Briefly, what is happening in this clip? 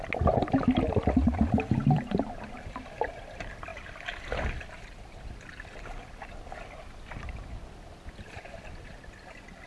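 Underwater water noise around a camera housing as a freediver swims: gurgling and sloshing.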